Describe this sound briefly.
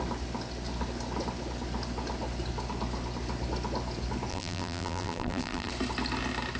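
Aquarium filter running, with a steady low hum and a constant trickle of water.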